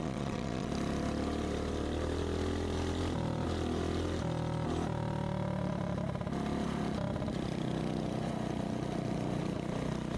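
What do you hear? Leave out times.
Mini bike's small single-cylinder four-stroke engine running at high revs under way.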